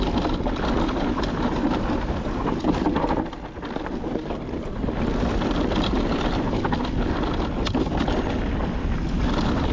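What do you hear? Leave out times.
Mountain bike riding fast downhill on a rocky dirt trail: wind rushing over the microphone, with tyres crunching and the bike rattling over rocks in many short knocks.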